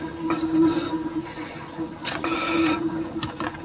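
Several computer keyboard keystrokes clicking sparsely over a steady low hum.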